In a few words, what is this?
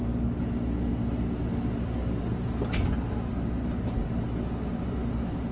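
boat engine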